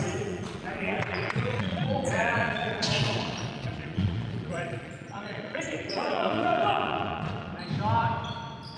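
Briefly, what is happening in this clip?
Basketball game sounds echoing in a gym: the ball bouncing on the hardwood court, sneakers squeaking, and players' indistinct shouts and calls.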